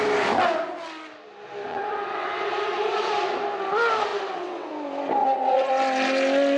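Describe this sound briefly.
Ferrari FXX K's 6.3-litre V12 running hard on a race circuit, its pitch rising and falling as it revs up and down through the gears.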